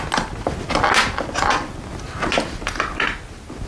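Clicks and scrapes of cables being unplugged from the back of a small desktop amplifier, seven or eight short handling noises with the loudest about a second in.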